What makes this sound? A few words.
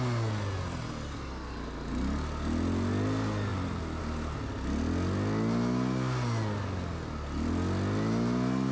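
ATV engine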